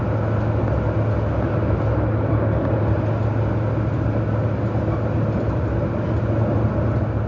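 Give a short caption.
Electric tram running, heard from inside the car.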